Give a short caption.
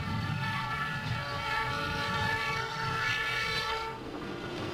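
Chicago Central & Pacific diesel locomotive's multi-tone air horn.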